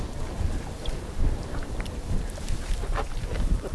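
Wind buffeting the microphone: a steady, uneven low rumble.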